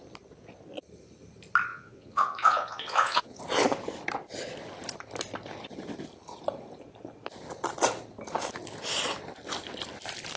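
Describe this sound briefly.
Close-miked eating by hand: wet chewing, lip smacks and sucking of curry from the fingers, with crisp bites, coming irregularly and close together throughout.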